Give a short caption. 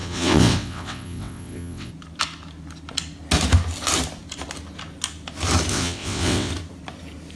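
Hands handling the plastic body of a Dyson V6 handheld vacuum and its new battery pack: irregular plastic clicks, taps and brief rustles.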